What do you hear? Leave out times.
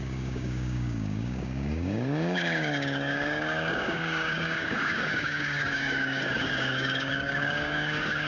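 Ford Sierra 2.0 doing donuts.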